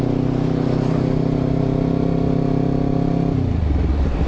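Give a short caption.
Honda CBR250RR's parallel-twin engine running at a steady cruise, heard from the rider's seat.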